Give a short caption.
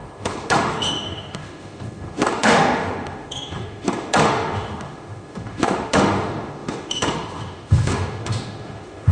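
Squash rally: the ball struck by rackets and rebounding off the walls.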